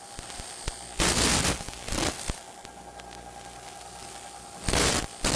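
Bursts of hissing static from a wireless spy camera's radio link as the signal breaks up. A long burst comes about a second in, then short ones, and two more near the end, over a steady hum with a few sharp clicks.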